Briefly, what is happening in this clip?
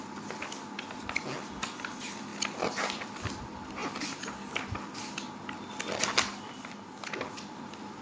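Glossy paper pages of a children's picture encyclopedia being turned and leafed through by hand: irregular rustling with crisp flicks of paper.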